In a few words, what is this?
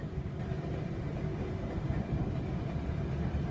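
train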